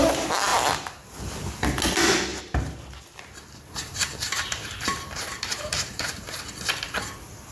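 Handling noise around a bicycle wheel on a concrete floor: a few loud knocks in the first couple of seconds, then faint clicks and taps as fingers work at the tyre's valve, and one sharp click near the end.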